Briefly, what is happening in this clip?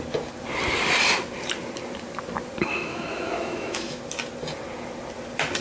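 Scattered faint clicks, taps and rattles of the plastic fittings and metal tube of a cheap iTek 50mm refractor telescope being fitted together on its aluminium tripod.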